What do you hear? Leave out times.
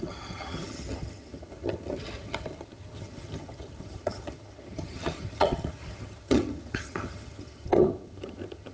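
Hands working on car wiring with small hand tools: scattered clicks, snips and the rustle of wires being handled.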